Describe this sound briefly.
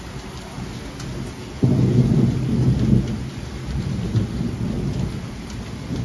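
Thunder over steady rain: a low rumble builds.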